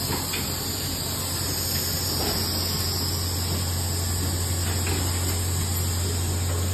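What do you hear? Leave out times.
Automatic blood bag making machine running.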